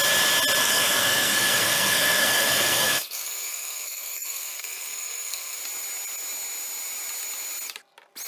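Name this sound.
vacuum cleaner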